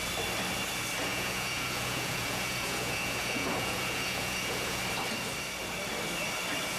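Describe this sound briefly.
Wine box cartoning machine and its conveyors running: a steady hiss over a low machine hum.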